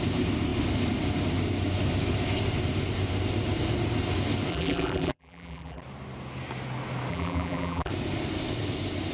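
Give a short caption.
Diesel freight locomotives passing close, their engines running with a steady low drone over the rumble of wheels on rail.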